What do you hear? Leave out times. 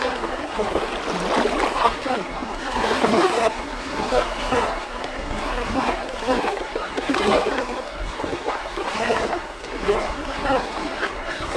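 Small waves lapping and washing along a sandy riverbank.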